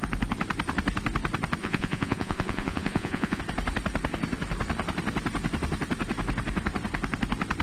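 T129 ATAK attack helicopter in flight, its rotor blades beating in a rapid, even pulse over a low engine rumble.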